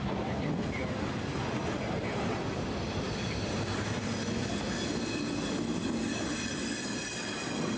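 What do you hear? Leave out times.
Loaded refrigerated boxcars of a freight train rolling past at close range.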